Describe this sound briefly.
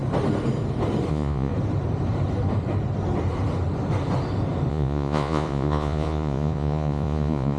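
Nankai Railway commuter train in motion, heard from inside the passenger car: a steady low rumble of wheels and running gear on the rails.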